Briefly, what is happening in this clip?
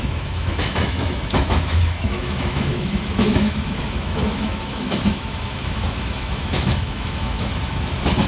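Nankai electric commuter train running at speed, heard from inside the front car behind the driver's cab: a steady low rumble with frequent clicks of the wheels going over rail joints.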